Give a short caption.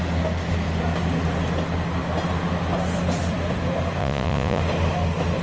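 Minami Aso Railway torokko train running, its diesel locomotive giving a steady, evenly pulsing low drone over the rumble of the cars on the rails.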